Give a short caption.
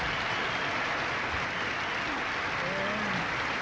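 Large audience applauding.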